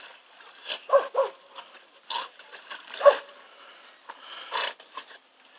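A dog whimpering faintly in a few short, separate bursts.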